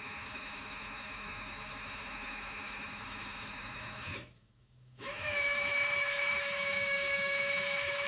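Electric actuator of a Haswing Comax 12V trolling motor running steadily for about four and a half seconds to lower the prop unit, with the propeller switched off. It stops briefly, then runs again for about five seconds to raise it, this time with a clearer steady whine.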